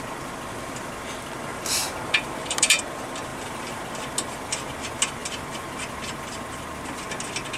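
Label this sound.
caliper bracket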